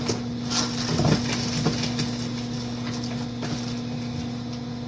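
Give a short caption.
Plastic card sleeves being pulled from their pack and cards handled.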